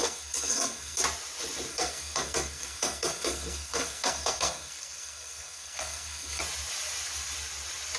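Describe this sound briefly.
Slotted metal spatula scraping and tapping against a kadai while stirring chopped onions frying in oil, over a quiet sizzle.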